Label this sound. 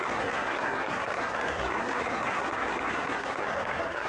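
crowd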